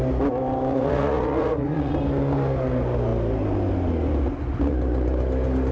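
Kawasaki Z900 inline-four engine through an aftermarket exhaust, revving up hard, with a quick drop in pitch at a gear change about one and a half seconds in. The revs then fall away and settle lower as the rider rolls off the throttle.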